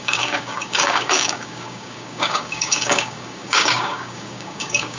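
Fishing tackle being handled at a table: about six short bursts of small jingling, clinking and rustling, with quiet gaps between them.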